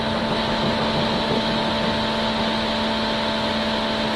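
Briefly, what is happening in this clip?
A steady machine hum with hiss, several tones held unchanging throughout.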